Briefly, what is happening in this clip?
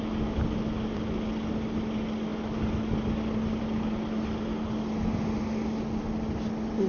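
Heavy diesel machinery running steadily with a constant hum.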